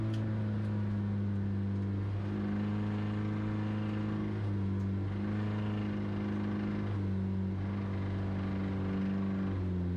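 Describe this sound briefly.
Race car engines running hard at high revs. The pitch dips briefly a few times and comes back up.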